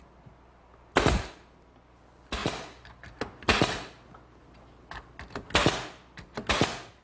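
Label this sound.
brad nailer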